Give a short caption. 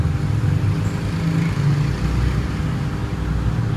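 Steady low mechanical hum made of several fixed tones, with an uneven low rumble beneath it.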